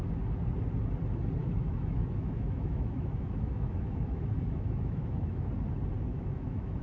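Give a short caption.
Car driving on the road: a steady low rumble of road and engine noise.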